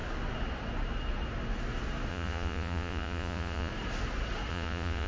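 Steady city street traffic noise, a constant low engine rumble, with a faint steady high tone underneath.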